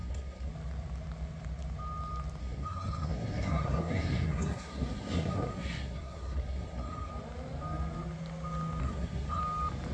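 Doosan DX225LC-7 excavator's diesel engine running steadily as the machine travels, with its travel alarm starting about two seconds in: a steady high beep, about five beeps every four seconds. A louder stretch of rattling and squeaking from the moving machine comes in the middle.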